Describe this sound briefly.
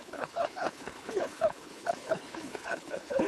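Background chatter: many short, overlapping voices rising and falling in pitch, none close enough to make out.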